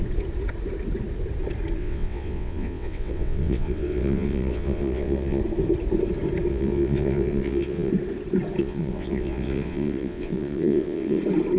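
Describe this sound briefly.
Muffled underwater ambience picked up by a submerged camera.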